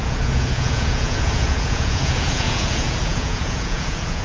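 Steady hiss of rainy, wet-street traffic heard from a moving bicycle, with a low rumble underneath.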